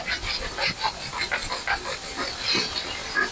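A whiteboard eraser wiping the board in a run of short, faint rubbing strokes, several a second.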